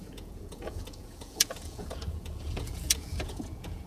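Car cabin noise while driving: a steady low rumble from the engine and road, with a few faint clicks.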